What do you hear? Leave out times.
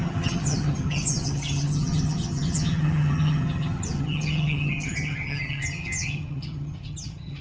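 Caged Horsfield's bushlark (branjangan, Mirafra javanica parva) singing in the trotol style.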